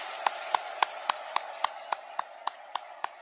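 A man's hand claps close to the podium microphones, sharp and evenly paced at about three and a half a second, growing slowly softer. Behind them runs a steady wash of applause from the audience in the hall.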